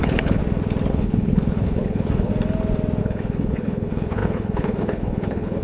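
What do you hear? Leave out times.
Ride-on miniature train running along its small-gauge track, heard from a passenger car: a steady low rumble and rattle, with scattered clicks from the wheels on the rails.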